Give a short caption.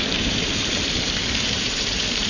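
Small waterfall spattering down a rock face: a steady hiss of falling water.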